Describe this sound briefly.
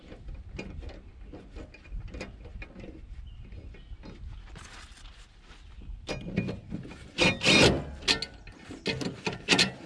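Metal clinking and rattling of mower blades, spacers and bolts being handled and fitted onto the spindles of a Land Pride FDR1660 finish mower deck. There are many scattered clicks.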